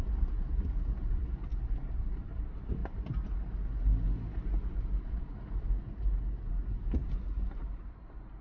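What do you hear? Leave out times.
Double-stack intermodal container train rolling past close by: a loud, steady rumble of steel wheels on rail, with a few sharp clicks and clanks.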